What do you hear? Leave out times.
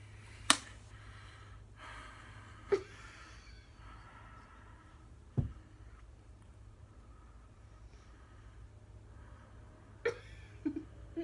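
A man drinking from and handling a plastic water bottle over a steady low room hum: scattered small gulps, rustles and clicks.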